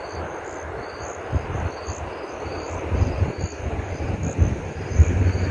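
Crickets chirping: short high-pitched chirps repeating steadily, about twice a second. Under them is a gusty low rumble of wind on the microphone.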